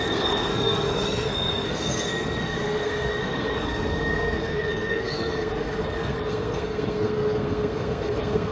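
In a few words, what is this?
train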